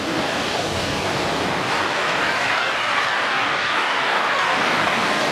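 Ocean surf breaking and washing up a pebble shore: a steady rush that builds a little through the middle.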